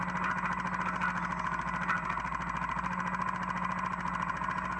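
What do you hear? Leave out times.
Honda Foreman 450 ES quad's single-cylinder four-stroke engine running steadily, heard loud and close from the rear rack.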